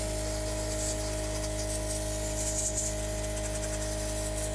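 Crayola Air Marker Sprayer's small electric air pump running with a steady whine, with the hiss of air spraying marker ink through the nozzle.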